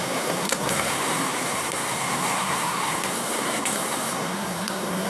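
A Cavalier King Charles Spaniel sleeping on its back and snoring softly: a low steady drone under a faint breathy hiss. Five sharp clicks come at irregular intervals of about a second.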